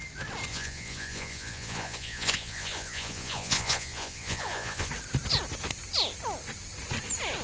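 Nile crocodile hatchlings calling from the nest: a busy chorus of short, quickly falling chirps, with a few sharp clicks and a faint steady high tone in the background.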